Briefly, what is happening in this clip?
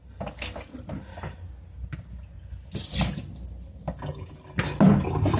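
Turkey wings being dipped by hand in a basin of salt water and lifted out, with splashing, sloshing and dripping in short bouts.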